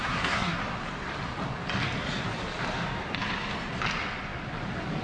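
Ice hockey play in an arena: skates scraping the ice and sticks and puck knocking, heard as several short sharp scrapes and knocks over a steady rink noise.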